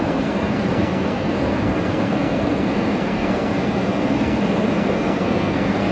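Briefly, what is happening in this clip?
Steady running noise of a car driven slowly, heard from inside: engine and tyre noise with no change through the stretch.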